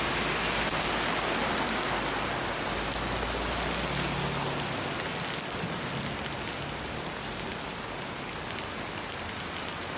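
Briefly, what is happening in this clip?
Heavy rain pelting a road and pavement, a dense steady hiss.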